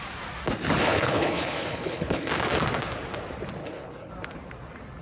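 Two Funke Delta 1200 F2 fireworks rockets bursting overhead about a second and a half apart. Each loud bang is followed by about a second of crackling, which thins out into a few scattered pops.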